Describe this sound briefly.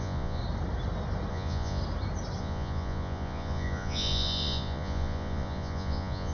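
Outdoor ambience.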